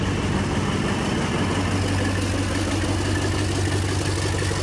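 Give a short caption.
Diesel-electric locomotive of the TCDD DE 24000 class running as it moves a train.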